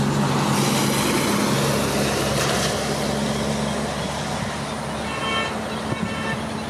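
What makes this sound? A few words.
traffic and flamingos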